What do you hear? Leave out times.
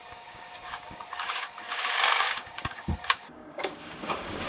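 Electric sewing machine stitching a seam through curtain fabric.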